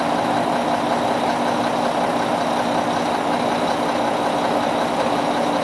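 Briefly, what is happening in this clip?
Mack EM7 inline-six diesel of a dump truck running steadily while the dump body is lowered on its PTO-driven hydraulic hoist.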